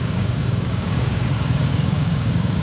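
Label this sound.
traffic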